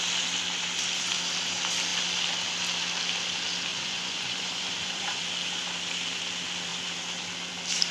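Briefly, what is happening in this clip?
Battered potato pakoras frying in hot ghee in a kadhai.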